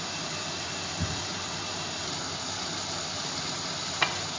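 Steady hissing rumble of a gas stove with a covered pot of whole spices boiling on it. There is a light knock about a second in and a sharp click near four seconds.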